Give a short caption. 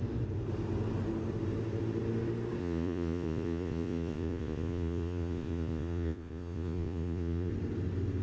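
Honda CBR600F's inline-four engine and wind noise while riding, the engine pitch rising and falling through the gears.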